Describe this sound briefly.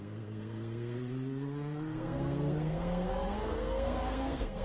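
Suzuki inline-four motorcycle engine in a small van, accelerating through the gears. The revs climb in long rising sweeps and drop sharply at each upshift of its six-speed sequential gearbox.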